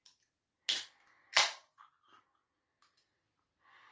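A 500 ml aluminium can of carbonated cider being opened by its ring-pull: two sharp snaps about a second in, about two-thirds of a second apart.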